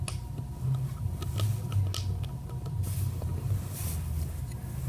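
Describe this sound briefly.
Plastic Lego bricks clicking as they are handled and pressed onto a Lego plate: a string of irregular sharp clicks.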